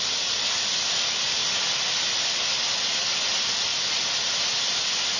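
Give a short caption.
Compressed air hissing loudly out of an opened valve at the bottom of the 80-gallon tank of a Speedaire 1WD71 10 HP two-stage air compressor, bleeding the tank down.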